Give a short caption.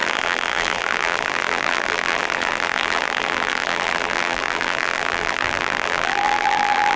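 A large audience applauding steadily.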